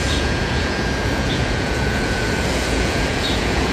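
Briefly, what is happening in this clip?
Railway station ambience: a steady low rumble.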